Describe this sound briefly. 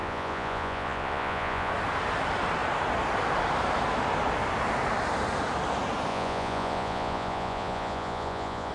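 Airbus A380's four jet engines heard from a distance as it lands.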